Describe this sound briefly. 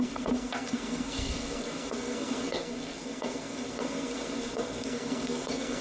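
Cutlery and dishes clinking.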